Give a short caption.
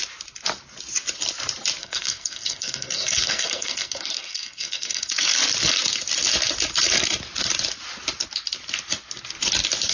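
A trading-card pack's wrapper crinkling and tearing open, with the cards rustling and clicking as they are handled.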